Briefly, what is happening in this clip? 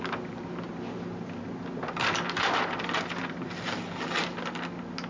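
Fingers handling a rhinestone iron-on transfer on satin fabric: soft rustling and light ticking of the clear plastic film and the stones, in a few scattered clusters.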